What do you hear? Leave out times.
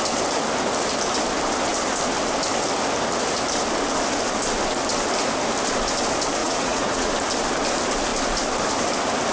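Steady rain falling on a surface: a dense, even hiss with many fine drop ticks.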